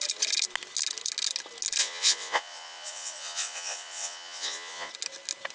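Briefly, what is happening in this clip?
Electrical wires being handled and fastened.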